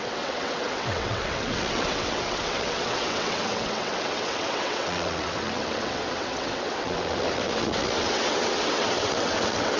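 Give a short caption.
Sea surf breaking and washing over shoreline rocks.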